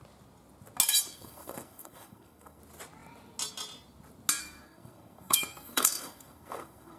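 Steel training swords and bucklers clashing in sparring: a series of sharp metallic clangs that ring briefly, a cluster about half a second in, then several more, the loudest pair near the end.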